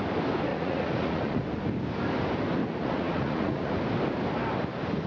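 Strong, gusty wind rushing over and buffeting the camcorder microphone in a steady noise, as a large tornado passes close by.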